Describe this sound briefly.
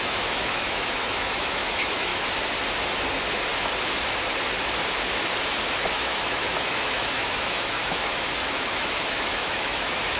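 Steady hiss of a heavy downpour, rain beating on the railcam and the ground around it.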